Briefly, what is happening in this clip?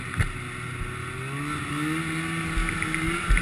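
Snowmobile engine running on the trail, its pitch rising and falling with the throttle.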